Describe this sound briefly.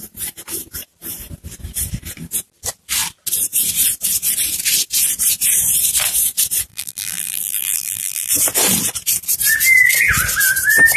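Hand scrubbing of Honda GL Pro engine parts: scattered rubbing and scraping strokes with small knocks.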